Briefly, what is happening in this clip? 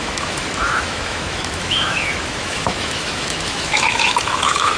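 Raffia palm wine poured from a plastic jerrycan into cups, a trickling pour whose pitch rises as a cup fills.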